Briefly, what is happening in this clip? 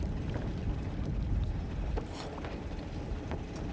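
Wind rumbling steadily on the microphone beside moored felucca sailboats, with a few faint scattered clicks and knocks.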